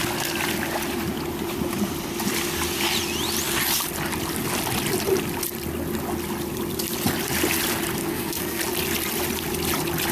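Sea water splashing and trickling around a Spray underwater glider as it slides off a boat's deployment ramp into the sea and floats alongside, with scattered sharp clicks over a steady low hum.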